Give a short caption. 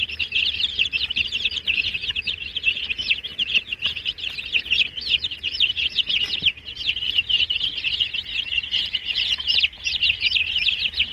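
A brood of dozens of baby chicks peeping together: a dense, unbroken chorus of short, high chirps overlapping one another.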